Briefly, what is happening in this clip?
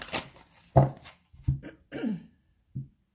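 A deck of cards being shuffled by hand, heard as short rustling bursts and sharp snaps and taps of the cards, with a few brief murmurs of a woman's voice.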